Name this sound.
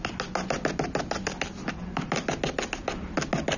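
painting on canvas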